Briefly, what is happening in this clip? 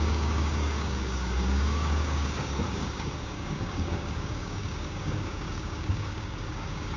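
Heavy diesel engine of a Shantui DH17B2 bulldozer working, its low rumble swelling and easing as the load changes.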